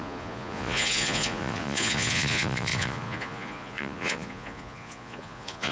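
The rusty metal-framed glass door of an old poster showcase being worked open: scraping of the metal frame and hinges in two stretches, followed by several sharp clicks and knocks as the frame is handled.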